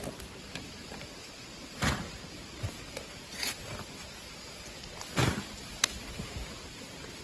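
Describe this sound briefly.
Shovel digging into soil.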